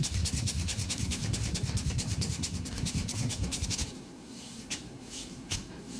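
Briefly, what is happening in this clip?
Fingertips rubbing quickly over the skin of a man's neck and jaw during a massage, a dense scratchy rubbing.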